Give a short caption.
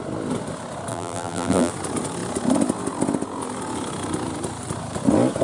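Enduro dirt bike engines revving in uneven bursts, the pitch sweeping up and down with each blip of the throttle as the bikes pick their way over a rough, steep trail.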